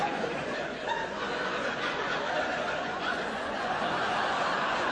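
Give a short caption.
A large theatre audience laughing loudly together.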